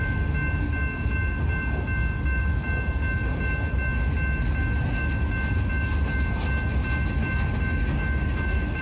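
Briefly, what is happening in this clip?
Freight cars of a slow-moving Norfolk Southern train rolling past at a grade crossing: a steady, heavy low rumble of wheels on rail, with steady high-pitched tones held over it throughout.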